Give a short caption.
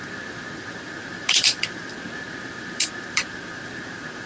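Scattered sharp clicks of computer keys.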